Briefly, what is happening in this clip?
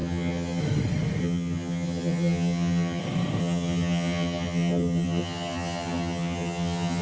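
A train running through the station, with a rumble of wheels on rails.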